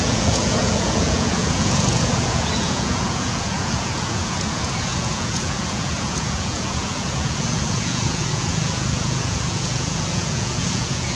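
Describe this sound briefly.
Steady low outdoor rumble and hiss.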